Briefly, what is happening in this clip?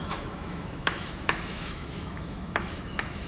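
Chalk on a blackboard while gate symbols are drawn: soft scraping with about five sharp taps of the chalk against the board, over a low steady room hum.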